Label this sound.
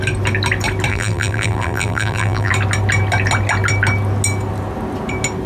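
paintbrush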